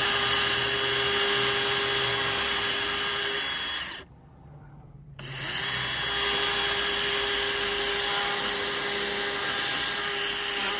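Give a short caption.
DeWalt 60-volt brushless battery chainsaw running steadily as its 16-inch bar cuts into a tree stump and its roots.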